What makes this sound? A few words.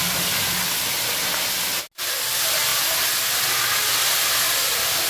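frying pan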